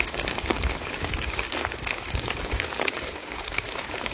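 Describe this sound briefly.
Steady rain falling on open water and wet waterside grass: a dense hiss of many small drop ticks.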